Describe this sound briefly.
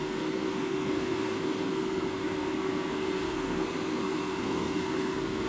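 Steady outdoor noise of flowing river water.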